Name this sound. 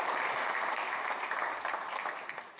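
applause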